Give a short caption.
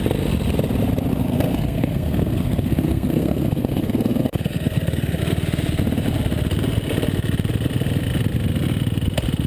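Dirt bike engine idling.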